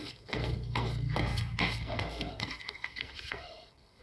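Tarot cards handled and shuffled by hand: a run of quick, sharp card snaps and slides that dies away near the end.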